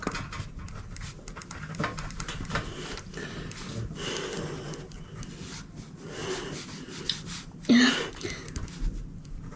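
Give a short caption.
Pen writing quickly on workbook paper in many short strokes, with the writer's breathing.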